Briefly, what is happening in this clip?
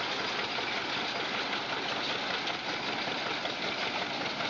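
Grain binder cutting rice: a steady mechanical clatter and rattle from the reel, cutter bar and moving parts.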